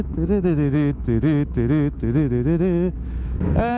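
A man's voice with a rising and falling pitch, stopping about three seconds in, over the steady low rumble of a motorcycle ride.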